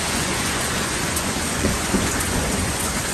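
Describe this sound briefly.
Steady rain falling.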